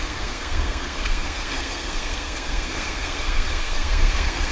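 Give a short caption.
Rushing whitewater of a river heard from a kayak, a steady hiss and rush, with wind buffeting the microphone in low gusts.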